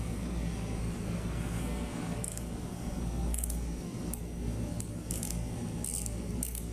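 A spinning fishing reel being handled, giving about six short, high scratchy clicks, over a steady low hum.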